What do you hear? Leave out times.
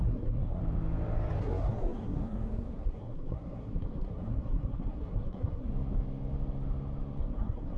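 Yamaha Tracer 9 GT's three-cylinder engine running while riding, with its note stepping up and down several times as throttle and gears change, under a low wind rumble.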